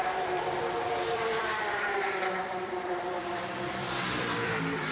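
Race cars passing at speed on the track, one after another, each engine's pitch falling as it goes by.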